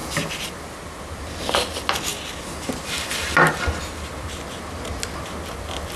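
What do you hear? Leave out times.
A few light clicks and taps as a wooden saw handle is worked off a steel backsaw blade on a bench.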